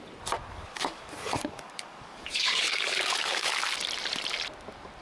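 Wood fire crackling with a few sharp pops, then, about two and a half seconds in, hot oil sizzling loudly as quails fry in a large pot, dying down a little before the end.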